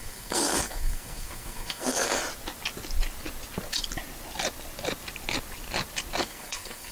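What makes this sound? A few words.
eating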